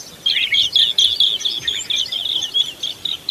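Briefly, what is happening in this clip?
Common babblers calling at the nest.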